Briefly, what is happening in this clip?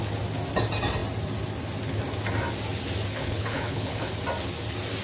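Vegetables and chilies sizzling as they stir-fry in a frying pan, stirred with a wooden spatula that knocks against the pan now and then.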